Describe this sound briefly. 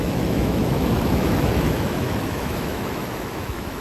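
Ocean surf washing steadily onto the beach, with wind rumble on the microphone.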